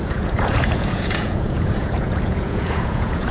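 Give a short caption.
Shallow water sloshing as someone wades, over a steady low rumble.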